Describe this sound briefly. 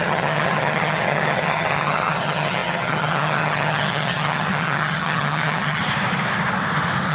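Two three-cylinder 2-10-0 steam locomotives, 58 1111 and 44 1093, working hard at the head of a fully loaded freight train on the climb, their exhaust beats merging into a loud, steady roar.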